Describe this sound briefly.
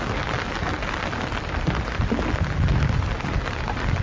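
Steady hiss of rain falling.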